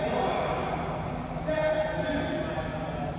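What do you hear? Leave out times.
Indistinct voices talking, echoing in a large gymnasium.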